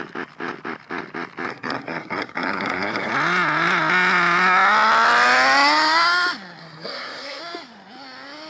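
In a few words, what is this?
nitro RC engine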